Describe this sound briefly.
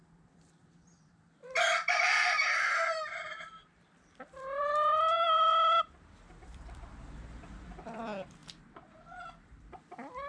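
Rooster crowing several times in a row, loud, drawn-out calls with a held final note.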